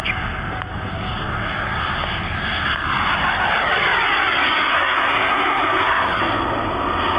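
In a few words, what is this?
model jet turbine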